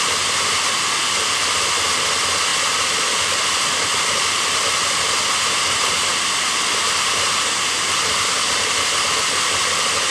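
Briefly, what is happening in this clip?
Opened Samsung Spinpoint F3 EcoGreen HD203WI 5400 rpm hard drive spinning: a steady hiss of air from the exposed platters with several steady high tones from the spindle motor.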